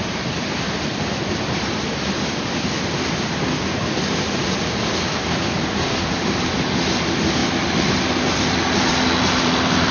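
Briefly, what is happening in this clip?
Freight cars of a mixed freight train rolling past on steel rails.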